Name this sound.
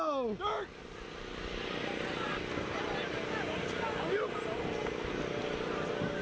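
air blower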